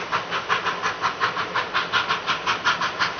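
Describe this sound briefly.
Stack talk of D&RGW K-36 No. 482, a narrow-gauge 2-8-2 steam locomotive, working up the line toward the siding.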